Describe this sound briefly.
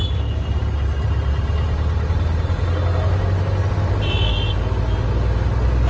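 Busy city road traffic: a steady low engine rumble, with several short horn toots scattered through it.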